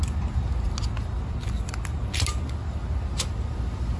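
A few short, sharp clicks over a steady low hum, the loudest a quick double click about two and a half seconds in.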